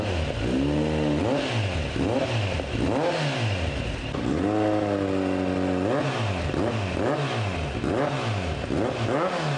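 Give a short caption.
Kawasaki Z900 inline-four engine blipped repeatedly through a Yoshimura R-77 carbon slip-on muffler held against the stock link pipe. It idles briefly.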